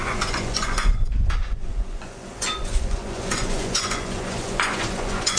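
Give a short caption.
Busy commercial kitchen: a steady hum under scattered clinks and clatter of dishes and utensils.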